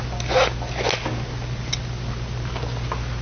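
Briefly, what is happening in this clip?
Gait belt being unbuckled and its webbing pulled free around a seated person's waist: scattered short rasps and clicks from the buckle and strap.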